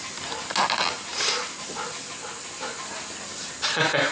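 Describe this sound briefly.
Golden Retriever and Maltese playing: breathy panting and snuffling, broken by a few short, sudden huffs or scuffles.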